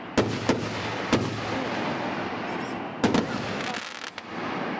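Consumer fireworks cake firing aerial shells: a string of sharp booming reports, three in the first second and a half and a close pair a little past three seconds, with a steady hiss between them.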